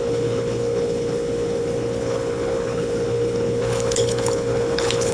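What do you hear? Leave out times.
A steady electrical hum, one unchanging tone.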